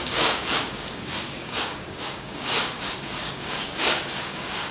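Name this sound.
paintbrush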